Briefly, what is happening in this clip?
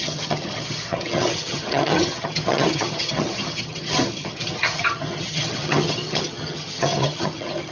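Sewer inspection camera's push cable being pulled back out of the line and into its reel, with irregular clattering knocks and clicks over a faint steady hum.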